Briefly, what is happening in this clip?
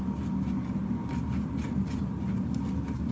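Paintbrush bristles stroking and dabbing on paper in short strokes: a soft scratchy brushing with many small irregular ticks, over a steady low hum.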